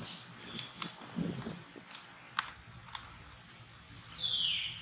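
A baby macaque's high-pitched squeaks, with one longer squeal falling in pitch near the end, among a few sharp clicks.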